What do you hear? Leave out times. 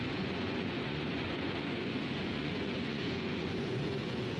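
Extruded corn-cereal production-line machinery running: a loud, steady mechanical noise with a low hum underneath.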